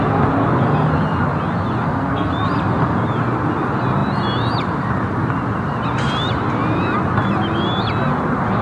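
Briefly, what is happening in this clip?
Canada geese calling.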